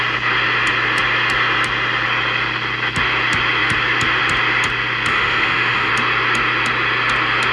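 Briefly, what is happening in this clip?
Harrier CBHQ UK 27/81 FM CB base station's speaker giving a steady receiver hiss on empty channels as its channel selector is stepped through the band, with small clicks as it changes channels.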